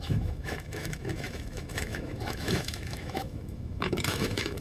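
Potting soil and roots rustling and crackling as a root ball is pressed and worked loose from an upturned pot, with a couple of sharper crackles about four seconds in.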